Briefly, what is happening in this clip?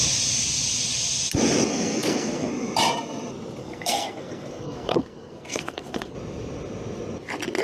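Screw-on gas canister camping stove being lit: a few sharp clicks.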